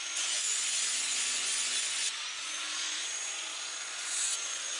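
Electric angle grinder running with a steady whine as it sharpens the edge of a steel rotary mower blade clamped on a workbench. The grinding hiss is strongest in the first two seconds and swells again briefly near the end.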